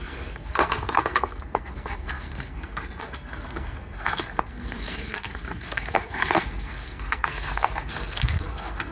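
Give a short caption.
Paper and card packaging rustling and crinkling, with scattered light clicks, as an Apple Watch magnetic charging cable is worked out of its folded paper holder.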